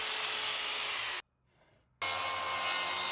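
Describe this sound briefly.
A run of short cuts between woodworking power tools: a sliding miter saw spinning and cutting a pine block, a random orbital sander running on a board, and short bursts of a cordless driver sinking screws into pine. Each tool stops abruptly at a cut.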